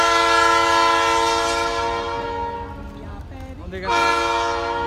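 Locomotive air horn sounding as the train approaches a road crossing: a long blast of several tones together that fades out about three seconds in, then a second blast starting about four seconds in.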